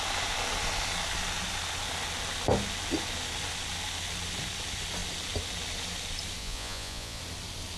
Pouring beer from a glass bottle in to a drinking glass